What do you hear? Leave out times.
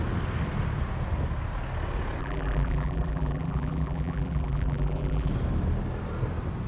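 Ride-along noise of a Yamaha Tricity 125 scooter's single-cylinder engine and tyres on the road, with wind buffeting the microphone.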